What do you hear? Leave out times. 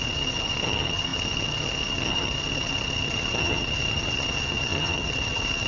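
Drone of the Cessna 162 Skycatcher's engine and propeller, heard inside the cockpit.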